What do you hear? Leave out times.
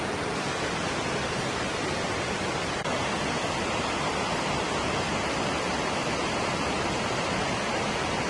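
Waterfall: falling water rushing steadily and evenly, with no breaks or separate events.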